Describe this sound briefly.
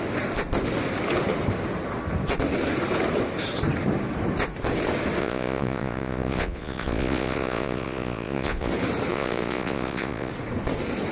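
Fireworks exploding.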